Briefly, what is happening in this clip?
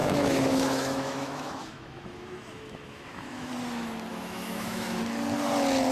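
A stream of Nissan Skylines driving past at speed on a race-track straight, one after another. Each engine swells as the car nears and drops in pitch as it goes by.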